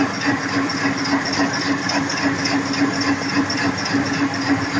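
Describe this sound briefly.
VL60k electric locomotive standing with its auxiliary machines running.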